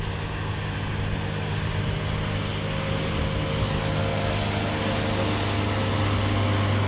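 Speedboat engines running at speed, a steady drone growing louder as the boats come up and pass.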